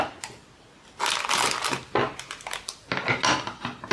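Paper and plastic craft materials rustling and crinkling as they are handled, in irregular bursts with a short pause near the start and a sharp click about three and a half seconds in.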